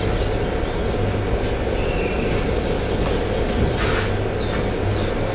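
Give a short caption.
Outdoor bird ambience: many short, high chirps of small birds scattered over a steady background hiss and low hum.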